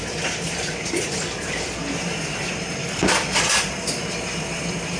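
A steady low hiss, then two sharp knocks on the cardboard box about half a second apart, a little past three seconds in, as a hand reaches in at the box.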